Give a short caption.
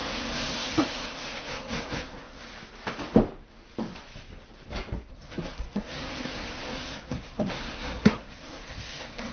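Cardboard scraping and rustling as a long inner cardboard box is worked out of its outer shipping box, with many sharp knocks and thumps from the boxes being handled.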